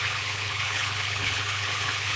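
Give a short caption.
Choi sum sizzling in hot oil in a frying pan while it is stirred and turned, with light clicks of the utensil against the pan, over a steady low hum.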